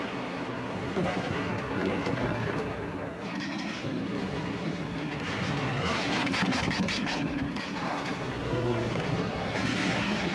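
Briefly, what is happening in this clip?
A continuous din of artillery fire and shell explosions mixed with rapid gunfire.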